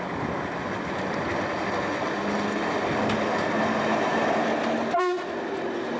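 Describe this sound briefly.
British Rail Class 307 electric multiple unit passing: a steady rumble of wheels on the track with a faint humming tone, growing louder as it nears.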